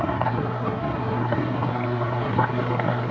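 A steady low hum over hiss, the background noise of an old film soundtrack between lines; a woman starts speaking near the end.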